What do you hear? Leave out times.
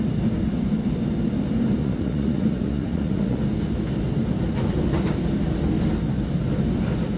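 Steady low rumble of trains running side by side on adjacent tracks, heard from inside a passenger car as a Suin-Bundang Line class 351000 commuter train set is hauled past. A few faint clicks come through.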